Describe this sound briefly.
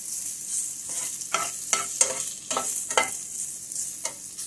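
Diced Italian bacon sizzling in a hot steel frying pan as its fat melts out, with repeated scrapes and taps of a plastic slotted spatula stirring the pieces.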